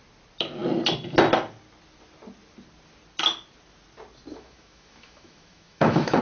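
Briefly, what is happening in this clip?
Teaspoon stirring coffee in a small porcelain cup.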